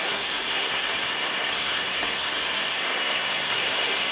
種瓜坑, 埔里鎮成功里 - Cicada and stream sounds
Cicada and stream sounds
Zoom H2n MS+XY